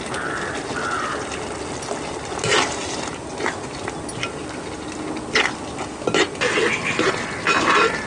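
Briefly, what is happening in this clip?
A metal spatula stirring and scraping in a metal pot of sizzling masala, over a steady frying sizzle.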